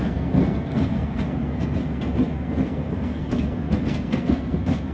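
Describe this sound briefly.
Nohab M61 diesel locomotive's two-stroke V16 engine running with a steady low rumble as the locomotive rolls away, the sound slowly fading. Irregular sharp clacks from its wheels passing over rail joints and switches.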